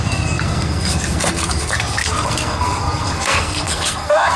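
A few sharp knocks and cracks over a low steady hum, then a loud animal call begins near the end.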